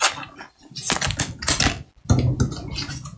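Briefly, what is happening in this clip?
Match Attax trading cards being handled and flicked through by hand.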